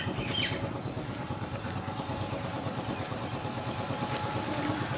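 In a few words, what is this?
engine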